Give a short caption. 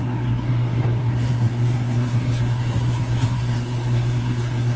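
Steady low mechanical hum that runs on without a break.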